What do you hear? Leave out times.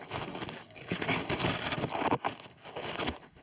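Irregular crunching and crackling close to the microphone from someone scrambling on foot through undergrowth, with a couple of brief lulls.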